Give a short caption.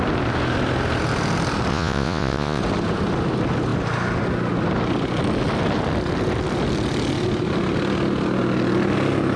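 Small cycle kart engines running at speed on a race track, heard from the driver's seat.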